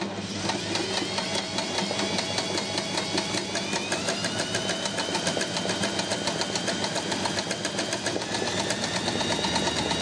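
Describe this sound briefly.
Usha Janome Excella electric sewing machine running at speed, doing embroidery stitching on hooped cloth.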